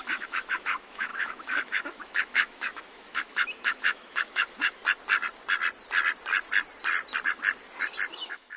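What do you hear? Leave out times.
A large flock of ducks quacking in a dense, continuous chorus of rapid overlapping calls during a feeding frenzy.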